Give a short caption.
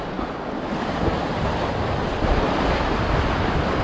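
Sea surf washing against rocks, with wind buffeting the microphone.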